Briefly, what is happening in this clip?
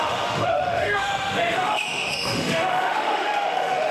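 Live basketball game in a gym: a basketball dribbling and bouncing on the hardwood floor amid players' shouting voices, echoing in the large hall.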